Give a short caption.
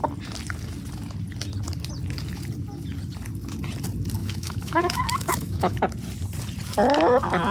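Hens clucking in several separate bursts as they feed.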